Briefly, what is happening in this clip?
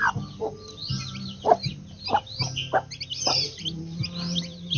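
Newly hatched Rhode Island Red chicks peeping in a rapid, continuous run of short high calls, with a hen clucking lower among them.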